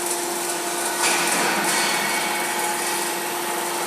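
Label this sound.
machinery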